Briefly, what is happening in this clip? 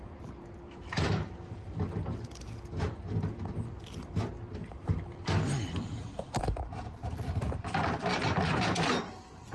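Metal knocks and clicks as pliers work a steel part free of its bushing in a machine.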